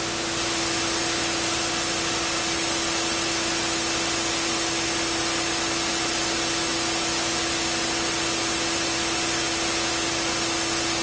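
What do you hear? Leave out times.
Steady electrical hum with a constant tone and an even hiss, unchanging throughout and with nothing else in it: the noise floor of a videotape transfer that has no recorded audio.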